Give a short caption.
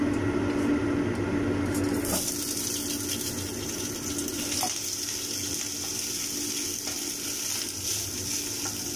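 Hot oil sizzling in a nonstick wok.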